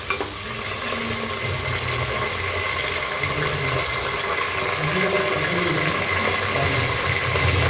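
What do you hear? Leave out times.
Food sizzling as it fries in a pan, with a cooking utensil scraping and knocking against the pan as it is stirred.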